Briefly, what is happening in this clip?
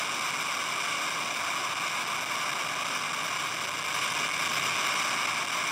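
RS-25 liquid-fuelled rocket engine firing at steady thrust during a static test, heard as an even, hissing rush with little deep rumble.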